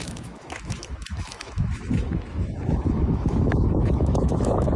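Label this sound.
wind noise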